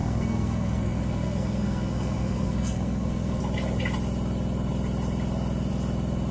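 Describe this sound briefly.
LG FV309N front-loading washing machine running mid-cycle.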